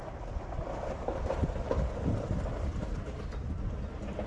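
Wind rumbling on the microphone, a steady low noise that swells a little in the middle.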